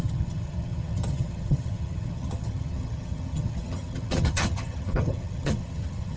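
A low steady rumble inside a van, with a handful of sharp clicks and knocks near the end, the loudest a single knock.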